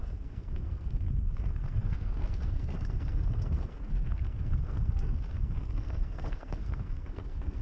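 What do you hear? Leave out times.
Mountain bike ridden fast over a rocky dirt trail: a constant low rumble of wind on the microphone with dense rattling and knocking as the bike bounces over stones.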